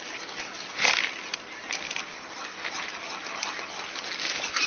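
Kitchen handling noise while whole spices are added to a yogurt mixture: rustling and scraping with scattered clicks, and a louder crunching rustle about a second in.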